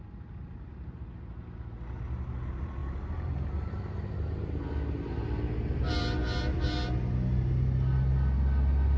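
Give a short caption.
A diesel semi-truck approaches, its engine rumble growing steadily louder.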